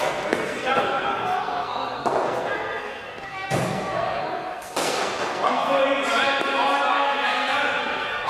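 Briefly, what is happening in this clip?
Indistinct chatter of several voices echoing in a large hall.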